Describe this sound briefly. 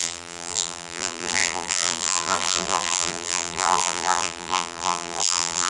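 Two golden retrievers handling a plush toy: faint rustling and scattered soft clicks and taps.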